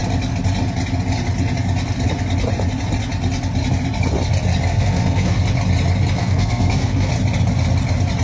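1966 Chevrolet Chevelle engine idling steadily, heard close to the exhaust at the rear of the car.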